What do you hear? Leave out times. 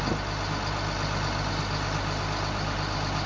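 Caterpillar 3126 six-cylinder turbo diesel of a GMC C7500 truck running steadily, driving the PTO hydraulic pump while the Hiab knuckle-boom crane is folded.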